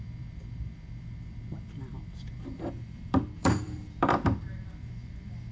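Claw hammer tapping a 1/16-inch pin punch to drive the pin out of a worm gear: a few faint taps, then about five sharp strikes in quick succession a little past the middle, the second the loudest.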